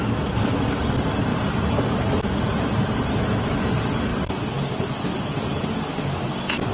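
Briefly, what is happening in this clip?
Steady rushing, sizzling noise of cabbage and carrots cooking in a pot on a gas burner.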